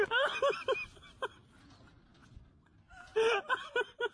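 High-pitched cackling laughter in quick repeated bursts, in two bouts with a pause of about two seconds between them.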